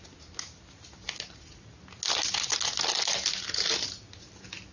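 Small clear plastic bag crinkling and rustling as it is pulled open and a pair of earrings taken out. The crinkling starts suddenly about two seconds in and lasts about two seconds, after a few faint ticks.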